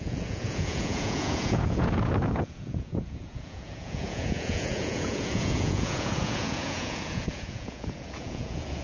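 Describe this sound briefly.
Lake Ontario waves washing in.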